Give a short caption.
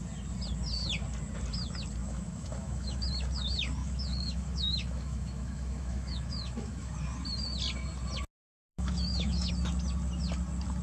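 Young chickens peeping: many short, high, falling cheeps repeated throughout.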